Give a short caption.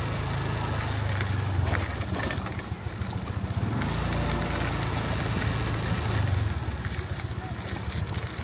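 Motorbike engines running along a narrow street: a steady low hum that swells and dips several times over general street noise.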